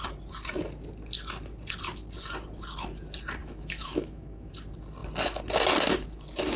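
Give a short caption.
Hard frozen buckwheat ice chunks being bitten and chewed close to the microphone: a dense run of crisp crunches.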